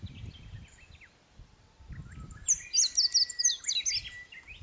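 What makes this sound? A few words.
songbird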